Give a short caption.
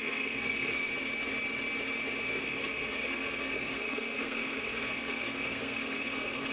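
Electric stand mixer running steadily, beating butter-cake batter, with a steady high whine over its motor hum.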